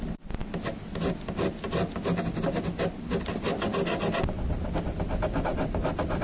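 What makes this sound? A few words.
ballpoint pen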